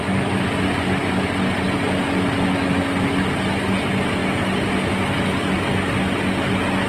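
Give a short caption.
XCMG XE215C crawler excavator's diesel engine running steadily.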